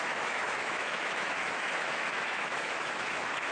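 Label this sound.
applause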